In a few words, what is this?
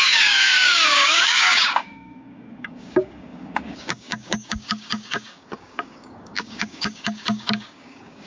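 circular saw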